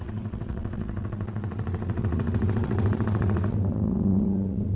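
Tuned motorcycle engine with a rapid, choppy pulsing exhaust note likened to a helicopter, growing louder as it comes closer. Near the end the throttle eases off and the pitch falls.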